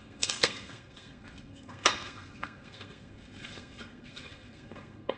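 A small cardboard box being handled and opened by hand, with paper inside: a few sharp clicks and scrapes of cardboard, the loudest about one and a half seconds in, then fainter rustles.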